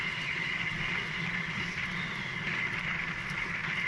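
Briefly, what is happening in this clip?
Steady rushing of wind and tyre noise from a bicycle ridden fast, at about 25 mph, picked up by a head-mounted camera.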